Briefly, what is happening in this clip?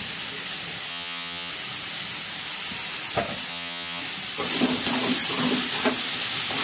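Chickpeas and chopped vegetables sizzling in a kadai as a steel spoon stirs and tosses them. The spoon clicks and scrapes sharply against the pan again and again.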